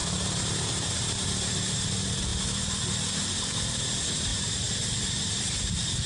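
Steady outdoor background of a low rumble and an even, high insect drone, with no clear animal calls. The sound cuts out completely for a split second at the start, then runs on unchanged, the rumble swelling a little near the end.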